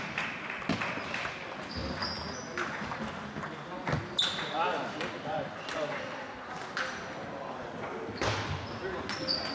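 Table tennis balls clicking irregularly off tables and paddles at many tables around a large hall, over background chatter, with a few short high squeaks.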